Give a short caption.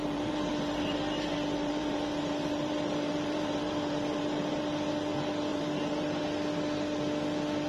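Electric blower running with a steady hum, forcing air into the fire of a powder-coating curing oven to make the flame bigger and raise the oven's heat.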